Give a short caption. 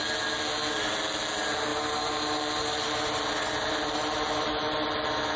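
Kopter Krazy K-850 Trooper quadcopter flying overhead: its electric motors and propellers whine and buzz in several tones that waver up and down as the throttle changes.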